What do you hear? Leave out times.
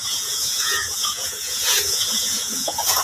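Wooden plastering float rubbing and scraping over wet plaster on a wall, a steady hissing scrape with short scratchy strokes.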